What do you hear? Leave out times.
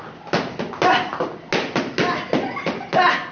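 Boxing gloves smacking focus mitts in irregular single punches and quick two- and three-punch combinations, with voices talking between the strikes.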